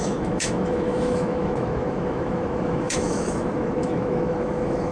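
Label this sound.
nail clipper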